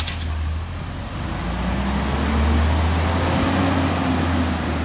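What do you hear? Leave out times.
Garbage truck's diesel engine running hard as its hydraulic side arm lifts and dumps a cart.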